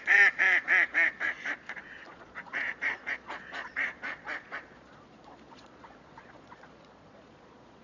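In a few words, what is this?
duck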